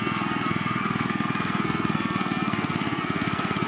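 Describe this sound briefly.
Small engine of a BRRI hydrotiller running steadily under load as it tills a flooded, muddy paddy field.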